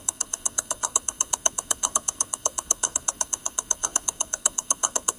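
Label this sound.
watch movement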